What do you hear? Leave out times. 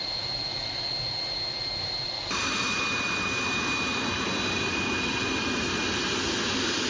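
Aero L-39 Albatros jet trainer's turbofan engine running at taxi power: a steady rushing noise with a high, steady whine.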